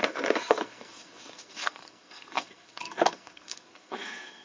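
Rustling and crinkling that fades out within the first second, then a few scattered light clicks and short rustles: raisins being measured out of their bag into a measuring cup.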